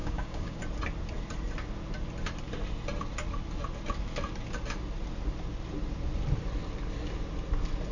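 A utensil stirring beaten eggs in a glass bowl, clicking quickly and irregularly against the glass, over the steady sizzle of food frying in pans on the stove.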